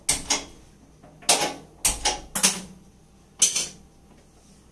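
Metal cookware clattering on a gas stove: about seven sharp knocks and scrapes with a brief metallic ring, in clusters roughly a second apart, as pots and a kadai are handled.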